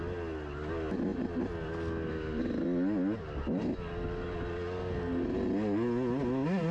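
2018 Yamaha YZ125's single-cylinder two-stroke engine revving up and down under load on a trail ride, its pitch rising and falling with the throttle several times, then climbing steadily near the end. It has just been rejetted to a 420 main and 37.5 pilot jet, which the rider calls pretty dang good, if probably still a tiny bit rich.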